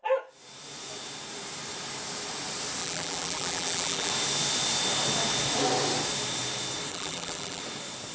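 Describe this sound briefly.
A dog barking a few short times.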